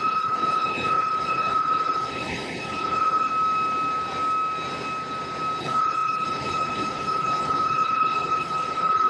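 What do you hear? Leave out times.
Heavy diesel engines running hard at the roadside while a fire engine pumps a long hose stream, with a steady high-pitched whine throughout.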